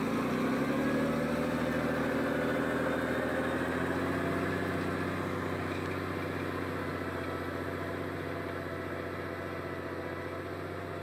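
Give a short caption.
Belarus MTZ 1221 tractor's six-cylinder diesel engine working under load as it pulls a subsoiler through the ground.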